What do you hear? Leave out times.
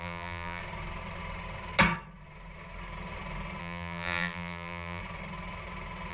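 Polaris RZR 4 side-by-side's engine running, heard from inside the open cab.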